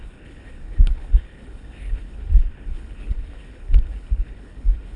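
Irregular low thumps and buffeting on a GoPro's microphone as the camera is carried, with two sharp knocks, about a second in and about four seconds in.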